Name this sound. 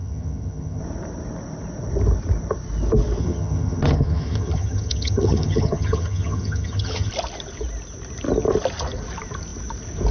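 kayak paddle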